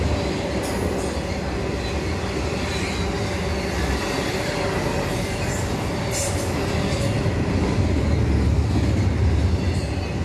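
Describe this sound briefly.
Norfolk Southern intermodal freight train's double-stack container cars rolling past: a loud, steady rumble of steel wheels on rail, with brief high-pitched wheel squeals several times.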